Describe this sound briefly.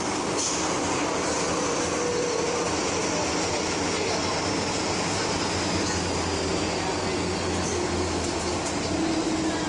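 Interior running noise of an MTR M-Train (Metro Cammell electric multiple unit) travelling through a tunnel: a loud, steady rumble of wheels and car body.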